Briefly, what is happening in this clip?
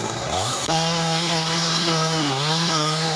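Chainsaw running at full speed as it cuts through the wood of a felled tree. Its motor drops in speed and winds back up several times as the throttle is let off and squeezed again.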